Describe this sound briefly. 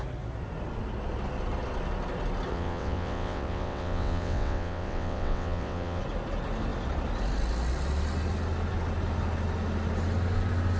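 A recorded truck sound laid over the pictures.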